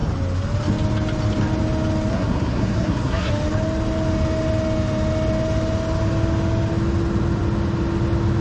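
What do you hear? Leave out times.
Kobelco SK250LC excavator's diesel engine running under load with a steady hydraulic whine as the machine tracks and swings, with a few clanks.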